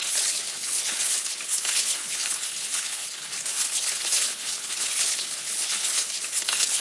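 Leaves and twigs rustling and crackling as a person pushes through dense undergrowth, in an irregular run of brushing sounds.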